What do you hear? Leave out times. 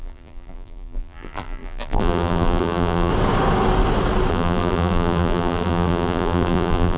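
Steady low rumble of engine and tyre noise from inside a vehicle driving on a wet highway.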